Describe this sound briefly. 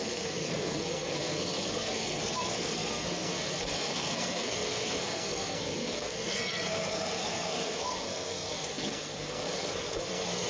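Steady din of industrial sewing machines running on a factory floor, with scattered clicks and knocks.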